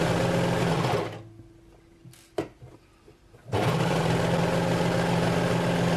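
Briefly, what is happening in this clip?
Baby Lock Imagine overlock serger stitching a side seam in hoodie fabric.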